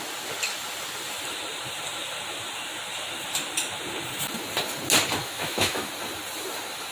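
Water buffalo being milked by hand: a quick run of short squirts of milk from the teats about halfway through, over a steady background hiss.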